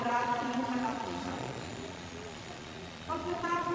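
A woman's voice reading aloud over a microphone, with a short pause in the middle.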